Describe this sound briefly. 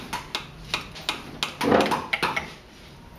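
Wooden mallets tapping the handles of woodcarving chisels driven into blocks of wood.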